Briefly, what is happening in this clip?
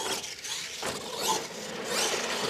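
Radio-controlled monster truck's motor and gears whining, rising and falling in pitch as the truck accelerates and slows.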